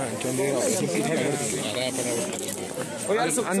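Young men talking casually, with one voice getting louder about three seconds in, over a faint steady hiss.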